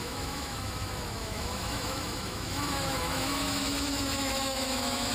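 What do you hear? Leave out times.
Small quadcopter's propellers buzzing faintly overhead.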